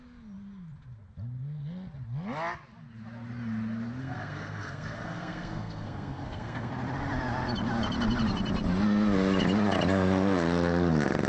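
Ford Fiesta rally car at full attack on a gravel stage: the engine revs hard and changes pitch in steps through the gear changes as the car approaches, gets loudest as it passes close about nine seconds in, and drops in pitch as it goes away. Before that, about two seconds in, there is one brief sharp rev that rises and falls.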